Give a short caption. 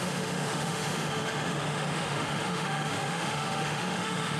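Marvel 8-MK-1 Series 8 Mark vertical band saw running and sawing through a metal tube: a steady motor hum with the blade's cutting noise, unchanging throughout.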